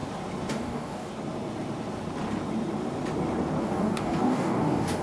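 Cabin sound of an Isuzu Erga PJ-LV234L1 non-step city bus: its inline-six diesel runs steadily at a stop, then grows louder from about three and a half seconds in as the bus pulls away. A few sharp clicks and rattles sound from the cabin.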